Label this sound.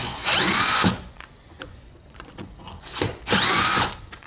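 impact driver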